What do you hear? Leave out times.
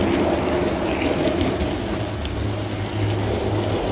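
Small-gauge garden railway train running along the track: a steady rumble of wheels on the rails with a constant low mechanical hum.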